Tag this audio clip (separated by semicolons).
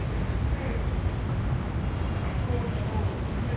people; ambience; street; street-recording; traffic; binaural; field-recording; nyc; city; siren